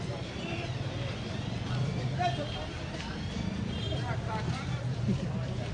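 Busy street ambience: scattered chatter of passers-by over a steady low engine hum from traffic.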